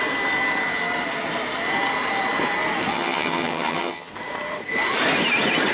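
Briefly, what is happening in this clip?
Motors and gear drives of 1/6-scale RC Jeeps whining as they crawl over rocky dirt, the pitch rising and falling with the throttle.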